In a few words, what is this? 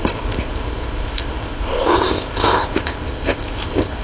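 person eating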